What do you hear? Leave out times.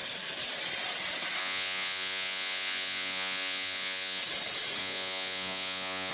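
Multiplaz 3500 steam-plasma torch running with a steady, even high hiss while its arc welds metal.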